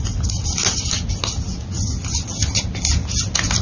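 Folded origami paper crinkling and rustling faintly as fingers squeeze and crease it, in short irregular crackles.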